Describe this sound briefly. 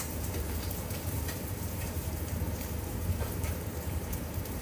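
Blackened tilapia fillets frying in a pan: a steady sizzle with scattered crackles and pops.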